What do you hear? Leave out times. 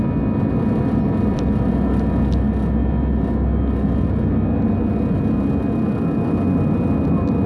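Airbus A319's CFM56 turbofan engine running steadily, heard inside the cabin at a window seat over the wing. It makes a loud, even low rush with faint steady whining tones above it.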